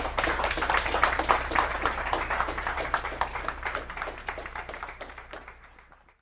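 Audience applauding at the end of a talk, a dense patter of many hands clapping that dies away over the last couple of seconds and stops.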